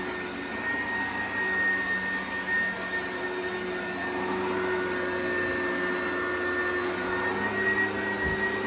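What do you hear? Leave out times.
Oreck XL upright vacuum cleaner running steadily as it is pushed back and forth over carpet, its motor giving a steady high whine.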